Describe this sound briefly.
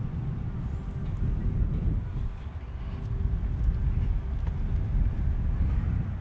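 Wind buffeting the microphone during an outdoor walk.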